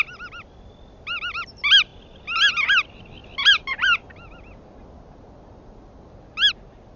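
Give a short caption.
Black-tailed godwit calling.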